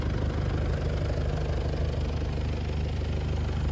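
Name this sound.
forklift engine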